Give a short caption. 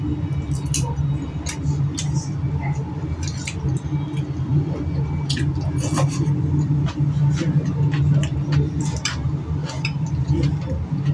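Someone eating from a bowl: a metal spoon clicking and scraping against the ceramic bowl, with mouth and chewing clicks, scattered through, over a steady low hum.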